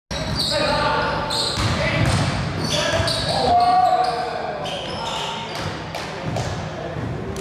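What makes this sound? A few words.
basketball game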